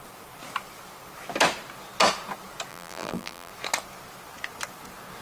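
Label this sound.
car door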